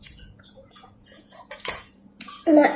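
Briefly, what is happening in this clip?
Rustling and crinkling of a paper food wrapper being handled.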